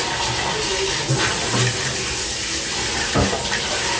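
A steady rushing hiss of kitchen noise with a few light knocks and clinks, the loudest about three and a half seconds in.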